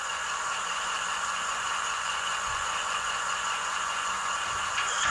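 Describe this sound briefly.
Sound-equipped N scale Siemens SC-44 Charger model (TCS WoW Sound decoder) playing its diesel prime mover sound through its tiny onboard speaker, being notched up so the engine sound grows steadily louder.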